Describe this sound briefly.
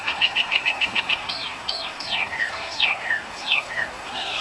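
Northern mockingbird singing: a long run of varied phrases, each repeated several times before switching to the next, from slurred whistled notes to a fast even trill and a quick buzzy chatter.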